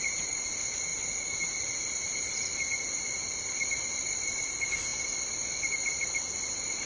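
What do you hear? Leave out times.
Steady chorus of night insects, several constant high-pitched trills layered on top of each other.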